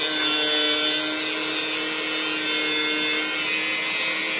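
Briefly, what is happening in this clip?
Handheld grinder with a cut-off wheel cutting through the rusty sheet steel of a 1968 Pontiac Firebird's inner wheel house.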